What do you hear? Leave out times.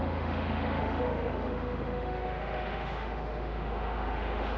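Police Scotland helicopter circling overhead.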